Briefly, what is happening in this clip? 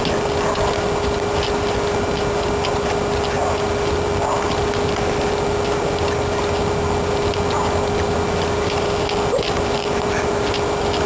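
Hoofbeats of a palomino Morgan mare moving around a dirt round pen: scattered soft knocks.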